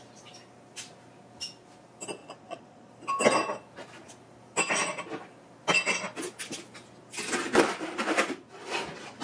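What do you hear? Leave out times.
Ice cubes dropped by hand into a stemmed glass, clinking against the glass and each other in a run of separate clinks and rattles.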